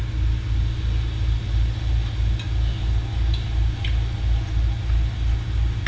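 A red fox chewing and licking steak from a person's hand, heard as faint scattered small clicks, with a sharper click near the end. Under it runs a low pulsing hum at about three beats a second.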